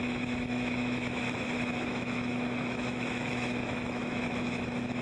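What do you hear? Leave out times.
A motorboat's engine running at steady revs, a constant unchanging hum, with wind noise on the microphone.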